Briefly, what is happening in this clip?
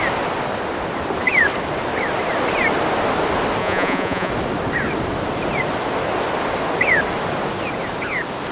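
Small waves washing up on a sandy beach.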